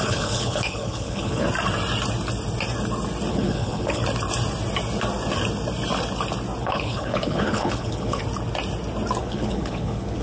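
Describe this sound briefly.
Wooden spoon stirring a liquid mocotó stew in a metal pressure cooker: wet sloshing with irregular clicks of the spoon against the pot.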